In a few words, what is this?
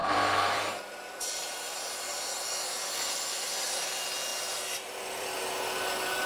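table saw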